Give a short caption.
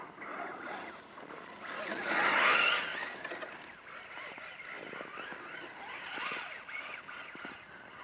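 Electric motor and drivetrain of a 1/10 scale Ford F-150 Raptor RC truck with a VXL brushless setup, whining as the truck drives on snow.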